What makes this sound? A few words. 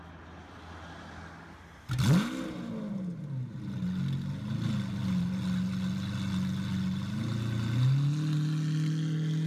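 car engine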